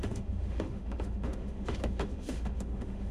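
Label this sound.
wind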